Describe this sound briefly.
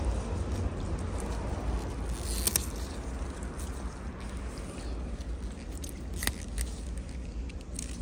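Pea vines rustling as pea pods are picked by hand, with a few sharp snaps as pods break off the stems, over a steady low rumble.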